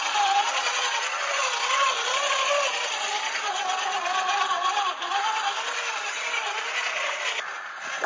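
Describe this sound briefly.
The 1/10-scale Redcat Gen8 RC crawler's electric motor and gear drivetrain whining, the pitch wavering up and down with the throttle, over a hiss of tyres scraping on rock.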